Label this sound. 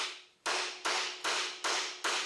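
hammer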